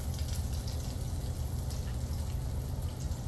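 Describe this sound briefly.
Cajun sausage frying in butter in a pan.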